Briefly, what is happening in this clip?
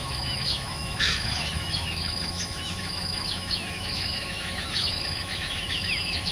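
Insect chorus: a steady high whine and a high note pulsing evenly, with many short bird chirps and chattering calls over it.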